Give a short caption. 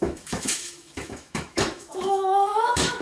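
Soccer ball tapped again and again off foot and knee during keepy-ups, a quick run of light thuds.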